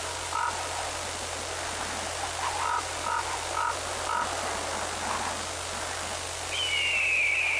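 Frog croaking: short two-toned croaks in two runs of four, about two a second, then a higher, falling call near the end, over a steady low hum.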